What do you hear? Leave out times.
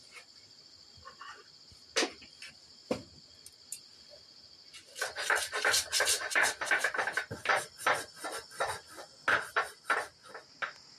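Steady chirring of crickets, with scattered single clinks and knocks of kitchen utensils.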